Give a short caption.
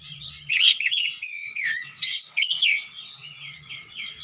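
Oriental magpie-robin singing in about six bursts of varied, quickly changing whistled phrases with sharp clicks, separated by short pauses.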